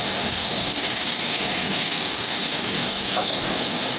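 Stingray pieces sizzling steadily on a hot flat-top griddle as they are blackened, with one light knock about three and a half seconds in.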